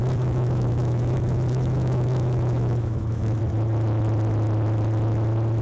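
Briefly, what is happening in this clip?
Legend race car's Yamaha four-cylinder motorcycle engine running hard under racing load, its pitch easing off and climbing back several times as it lifts for the corners and pulls down the straights.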